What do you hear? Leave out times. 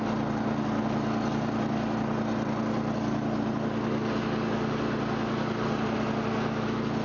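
The 12 hp Briggs & Stratton Industrial/Commercial engine of a 1999 Murray rear-engine riding mower, running steadily at an even pitch while mowing.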